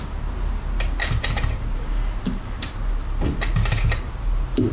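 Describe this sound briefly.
Small wood-mounted rubber stamp pressed again and again onto paper on a tabletop.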